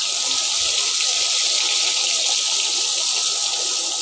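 Butter melting in hot oil in a kadhai, sizzling with a steady hiss.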